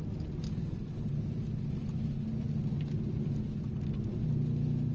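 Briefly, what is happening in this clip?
Car engine running while driving, heard from inside the cabin, its note rising and falling as the engine speed changes.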